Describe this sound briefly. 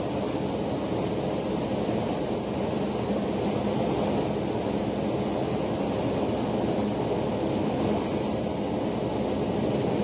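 JetCat PHT2 model turboshaft turbine running steadily, with a thin high whine over a rushing jet noise, driving the rotor of a scale Alouette II model helicopter on the ground.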